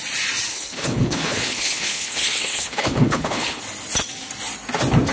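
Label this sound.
punch press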